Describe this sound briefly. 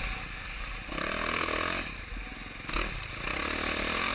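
Enduro dirt bike engine, heard from the rider's helmet camera while riding a sandy track, its pitch rising and falling over and over as the throttle opens and closes, with a constant rushing noise and the odd knock or clatter from the bike over the bumps.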